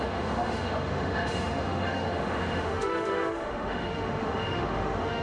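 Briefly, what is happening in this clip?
MotivePower MP32PH-Q diesel-electric locomotive running as it rolls slowly into the platform.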